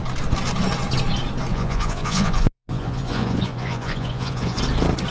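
Bengalese finches chirping in short, scattered calls over scratchy rustling in their cage. The sound cuts out for an instant about two and a half seconds in and is quieter afterwards.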